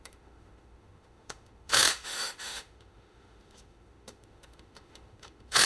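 Cordless power ratchet spinning out the fuel-rail bolts of a MINI Cooper S engine: two short whirring runs of about a second each, one a little before halfway and one near the end, with light clicks of metal and plastic handling between.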